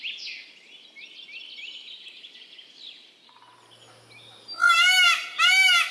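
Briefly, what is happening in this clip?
Songbirds singing and chirping throughout, several high twittering songs overlapping.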